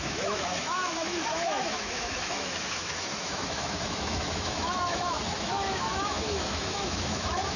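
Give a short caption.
Small waterfall pouring onto rock in a steady rush.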